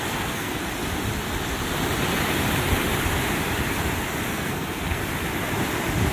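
Sea surf surging and breaking against basalt column cliffs: a steady, continuous rush of churning white water.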